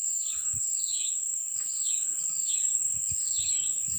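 Steady high-pitched insect drone with a bird repeating short falling calls about every half second, and a few faint low bumps.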